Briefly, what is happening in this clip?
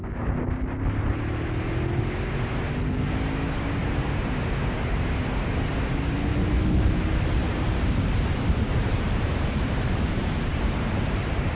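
Heavy wind buffeting on the camera's built-in microphone while riding a 1997 Honda VFR750F, with the bike's V4 engine heard faintly underneath.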